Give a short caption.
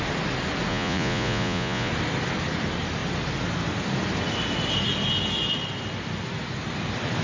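Steady hiss of heavy rain and traffic on a wet road.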